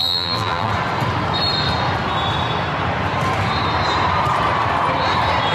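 Din of a large indoor volleyball tournament hall: many voices mixed with balls being hit and bouncing on the courts, the loudest a sharp hit about a third of half a second in. Short, high, whistle-like tones cut through a few times.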